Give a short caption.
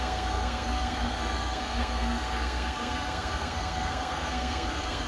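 Steady machine noise: an even, fan-like hiss over a low hum, with a couple of faint steady tones, unchanging throughout.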